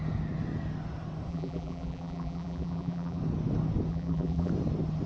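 Steady hum from a JR West 283 Series limited-express electric train standing at the platform, its onboard equipment running while stopped, over a low rumbling noise.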